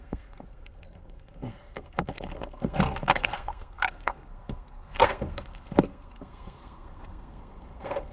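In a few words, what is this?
car interior parts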